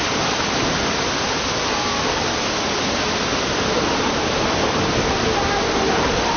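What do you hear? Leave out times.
A special-effects flood: a steady torrent of water rushing and crashing down steps and across a film-set floor.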